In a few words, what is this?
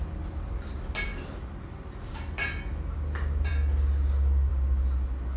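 pots and utensils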